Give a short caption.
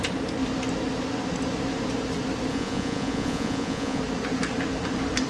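A steady mechanical hum from a running fan or air unit.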